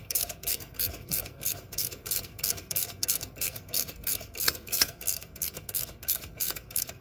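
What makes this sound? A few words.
ratchet wrench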